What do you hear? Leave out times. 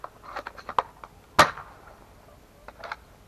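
SSG24 spring-powered bolt-action airsoft sniper rifle being cycled and fired over and over.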